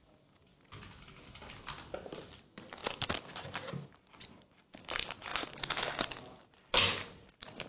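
Foil trading-card pack wrapper crinkling and tearing as it is handled and ripped open. It comes in irregular bursts after about a second of quiet, with the loudest sharp rip about six and a half seconds in.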